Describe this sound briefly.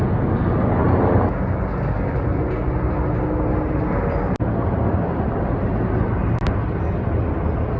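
Rotor drone from a large formation of military CH-47 Chinook helicopters and V-22 Ospreys flying overhead, a loud steady low hum with a layered pitch.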